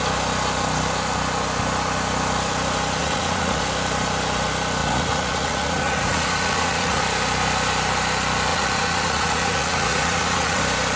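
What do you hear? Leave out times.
Westinghouse WGen5300 dual-fuel portable generator's engine running steadily at a constant speed.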